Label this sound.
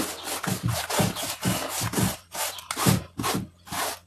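paintbrush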